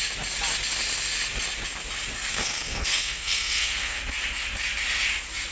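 Compressed-air siphon-feed spray gun hissing steadily as it sprays a cleaning mist onto a metal excavator swivel joint, with a few light knocks.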